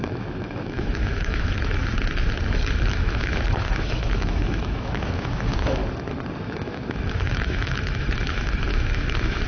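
Rain pattering as a dense crackle of small drop ticks over a low rumble. The patter thins briefly near the start and again a little past the middle, and there is one sharper tick about three and a half seconds in.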